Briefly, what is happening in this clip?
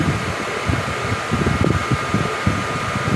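Steady hum of a fan running, with a few faint steady whine tones, and irregular soft low bumps throughout.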